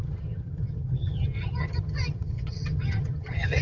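Steady low rumble of a car driving on a dirt road, heard from inside the cabin: tyre and engine noise. Faint voices in the middle, and speech starts near the end.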